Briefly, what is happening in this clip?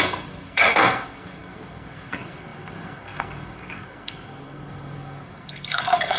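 A spoon clinking against the side of a pressure cooker pot several times while stirring.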